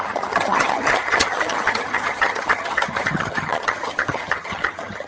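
Audience applauding with many overlapping hand claps, thinning out and dying away near the end.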